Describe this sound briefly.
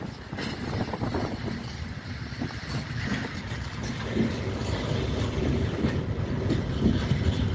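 Freight train of bogie hopper wagons rolling past: a steady rumble of steel wheels on the rails, with scattered short knocks as the wheels pass over the track.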